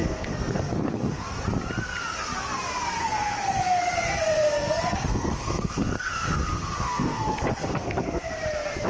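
Fire engine siren wailing, its pitch rising quickly and falling slowly about every four seconds. Underneath it is a loud low rumble with occasional knocks.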